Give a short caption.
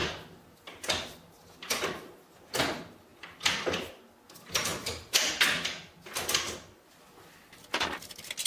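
A wrench working the bolt at the base of a shift lever on a T5 transmission, with irregular metal clicks and scrapes.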